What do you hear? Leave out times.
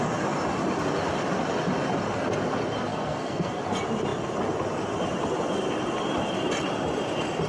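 Narrow-gauge Ffestiniog Railway passenger carriages rolling slowly past, their wheels rumbling and clicking over the rail joints.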